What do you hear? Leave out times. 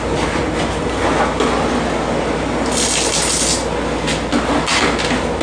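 Plastic squeegee pushed in small strokes over vinyl wrap film on a refrigerator door, with irregular scrapes and rustles of the vinyl as it presses out air bubbles.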